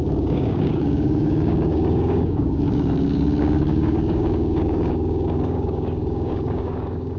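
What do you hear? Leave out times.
Custom chopper motorcycle built on a Suzuki GSX750S, its inline-four engine running under way through a fishtail exhaust. The engine note rises and falls several times as the throttle changes.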